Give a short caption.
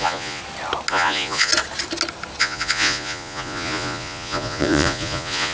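Close handling noise: rustling of a jacket and the camera being moved by hand.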